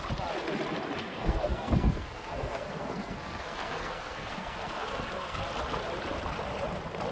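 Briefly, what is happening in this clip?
Wind buffeting the microphone in uneven gusts over a steady wash of sea water on a shallow reef edge.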